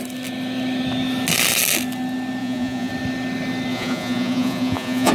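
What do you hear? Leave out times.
Arc welding on a car exhaust pipe with a Lincoln Electric welder.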